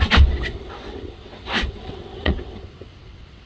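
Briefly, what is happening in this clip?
Handling noise.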